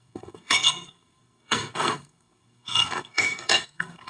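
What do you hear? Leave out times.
Dishes clattering and clinking during a meal: a string of short clatters.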